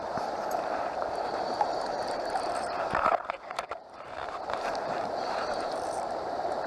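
Shallow river riffle running over rocks, a steady rushing of water. A few sharp knocks stand out above it about three seconds in.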